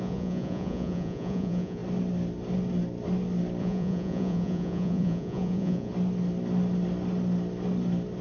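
Whirlpool WTW7300DW top-load washer running its spin with wet clothes in the basket: a steady motor hum.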